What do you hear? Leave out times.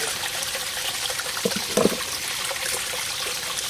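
A stream trickling steadily.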